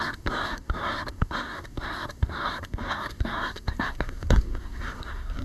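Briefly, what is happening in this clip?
New Year's fireworks: light rapid crackling.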